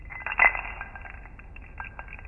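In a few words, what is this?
wind noise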